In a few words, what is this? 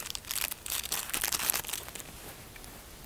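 plastic bag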